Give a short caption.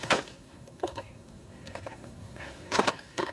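A few sharp knocks and clatters of people moving about on a boat, footsteps and handling on its woodwork.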